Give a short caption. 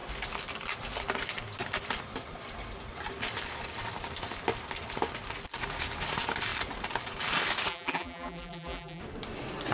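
Plastic shrink wrap being slit, torn and peeled off a cardboard box: irregular crinkling and crackling.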